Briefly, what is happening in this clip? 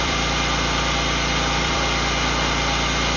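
Engine-driven pressure washer running steadily: a constant engine drone with the hiss of the spray over it.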